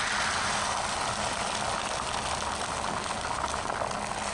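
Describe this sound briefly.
Oil sizzling on a hot flat-top griddle over a steady low hum.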